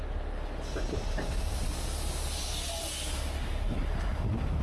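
Heavy rotator tow truck's diesel engine running with a steady low rumble while it holds a lifted box truck in the air. A long hiss, like air being let out, sets in about a second in and stops near the end, with a couple of light knocks about a second in.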